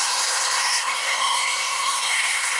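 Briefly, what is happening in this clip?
Electric hand planer running under load, shaving a wide board: a steady high motor whine over the hiss of the cut.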